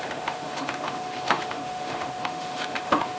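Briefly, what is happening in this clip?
Golden retriever chewing on the ears of a plush cat toy: irregular soft clicks of teeth and mouth.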